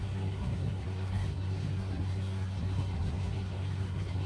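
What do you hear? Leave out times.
Farmall Super M's four-cylinder gasoline engine, with its updraft carburetor, cold-started with the choke pulled out.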